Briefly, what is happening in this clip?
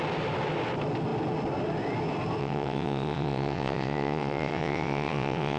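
C-130 Hercules turboprop engines running loud and steady, with high turbine whines rising in pitch again and again as the engines spool up.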